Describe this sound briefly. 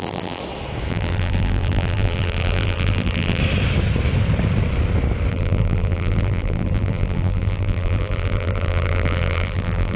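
M35 deuce-and-a-half army truck's multi-fuel engine running under way.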